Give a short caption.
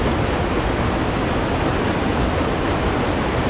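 Bald River Falls, a waterfall of about ninety feet, rushing steadily: an even, unbroken wash of falling water, full in the lows and fading in the highs.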